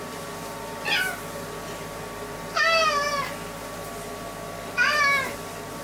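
Domestic cat meowing three times: a short call about half a second in, a longer, louder one about two and a half seconds in, and another near the end, each falling in pitch.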